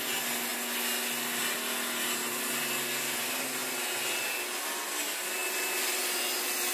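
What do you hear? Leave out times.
Circular saw cutting a sheet of plywood.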